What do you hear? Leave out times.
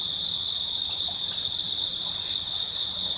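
Chorus of night-singing insects, many trilling steadily at high pitch in several overlapping bands, one of them with regular short breaks.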